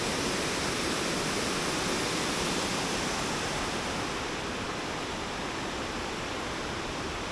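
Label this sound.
waterfall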